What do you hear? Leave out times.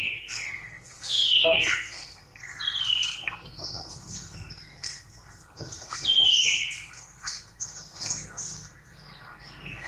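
Birds chirping.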